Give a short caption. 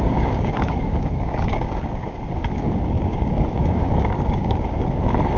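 Mountain bike riding down a dirt forest trail, heard through a helmet-mounted camera: a steady rumble of wind and tyre noise on the microphone.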